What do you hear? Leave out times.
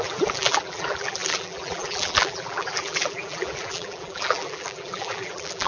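Light rain pattering on an inflatable kayak and the river surface: a dense, irregular run of small ticks and taps.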